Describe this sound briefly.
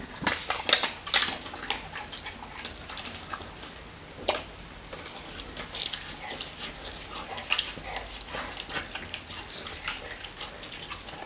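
German Shepherd–Chow Chow mix dog eating raw meat and cooked pork from a glass bowl.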